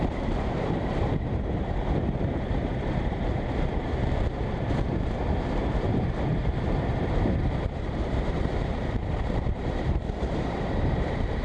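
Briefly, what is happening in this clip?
Yamaha FZ1 Fazer's inline-four engine running steadily at cruising speed, buried under heavy wind rush on the action camera's microphone. A faint steady high whine runs through it.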